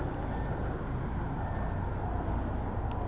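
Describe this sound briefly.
Steady low rumble of outdoor background noise.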